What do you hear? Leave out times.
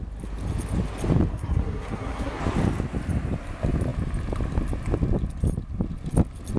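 Wind noise on the microphone and road rumble from a camera riding on a moving bicycle, with frequent irregular knocks and rattles as the bike goes over the street surface.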